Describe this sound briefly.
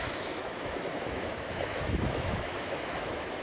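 Small choppy waves breaking and washing up a shore at high tide.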